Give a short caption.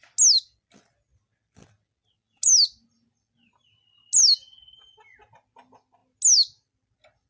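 Female white-eye (pleci) calling.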